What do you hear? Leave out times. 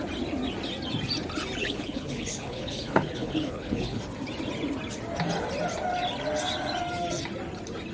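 Background birdsong of chirps and cooing over a steady low room noise.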